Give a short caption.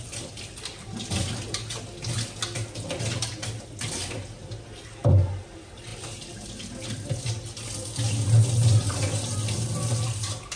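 Kitchen faucet running into a sink, water splashing as a bowl of steak strips is filled with cool water and handled.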